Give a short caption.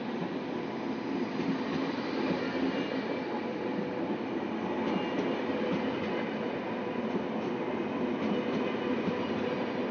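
SBB double-deck passenger train rolling past along the platform.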